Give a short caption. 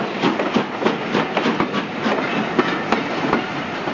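LMS Jubilee class steam locomotive 5690 Leander, a three-cylinder 4-6-0, chuffing with a train.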